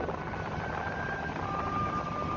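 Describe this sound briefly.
Steady mechanical drone of a tourist submarine's machinery, heard inside the passenger cabin.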